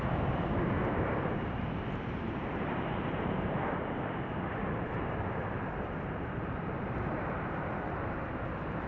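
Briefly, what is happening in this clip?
Jet engines of a Boeing 787-8 airliner as it rolls out along the runway just after landing.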